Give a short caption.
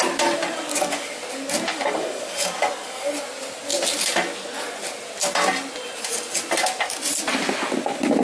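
Kitchen knife paring the skin off a white yam: irregular scraping strokes and sharp clicks.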